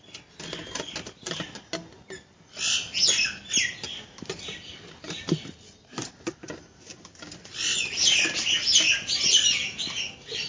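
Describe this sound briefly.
Thin aluminium wire being handled and twisted by hand.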